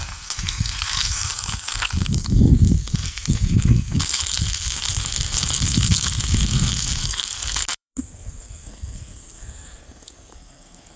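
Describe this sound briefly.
Steak sizzling in a cast-iron skillet over a campfire. After a cut comes a quieter stretch with a few sharp clicks.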